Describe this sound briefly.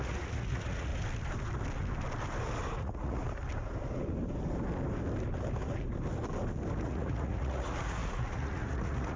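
Wind buffeting a body-worn GoPro's microphone as a snowboard runs fast downhill, mixed with the board's edges scraping over hard snow. A loud, steady, rushing rumble.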